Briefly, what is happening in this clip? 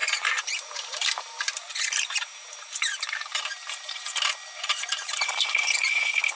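Scattered knocks, clicks and scrapes of black particle-board wardrobe panels being handled during assembly.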